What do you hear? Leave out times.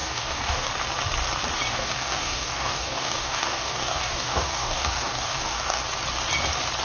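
Strips of pork sizzling steadily as they are stir-fried in a nonstick wok, with a few sharp clicks.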